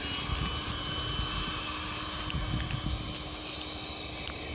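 A machine's steady hum and high whine, its pitch climbing just as it starts and then holding level, over an uneven low rumbling noise.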